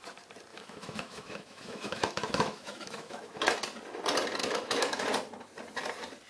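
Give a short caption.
Cardboard box being handled and opened, its flaps bent back and a boxed twig tree slid out of it, giving irregular rustling and scraping with small knocks and clicks.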